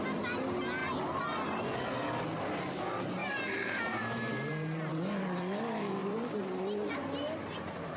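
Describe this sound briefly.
Several modified race car engines (over 1800 cc class) revving hard and dropping back in overlapping waves as the cars accelerate and brake around a dirt track.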